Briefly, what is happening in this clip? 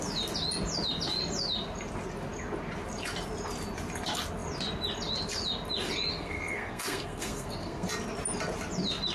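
Eating by hand from steel plates: scattered soft clicks and smacks of chewing and fingers working rice on the plates.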